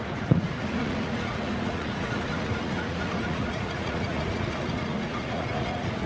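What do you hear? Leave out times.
Cacerolazo: many pots and pans being banged across the city, a dense continuous clatter. Sharp firework bangs stand out over it.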